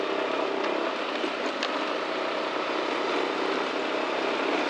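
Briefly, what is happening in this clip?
Yamaha motor scooter riding along: engine running under a steady rush of wind on the microphone.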